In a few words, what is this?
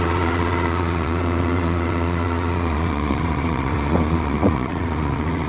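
motorcycle engine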